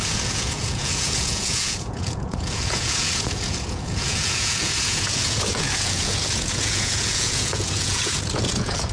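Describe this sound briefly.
Plastic shopping bag crinkling and rustling as it is worked around an oil filter, with a few small clicks and handling sounds, over a low steady hum.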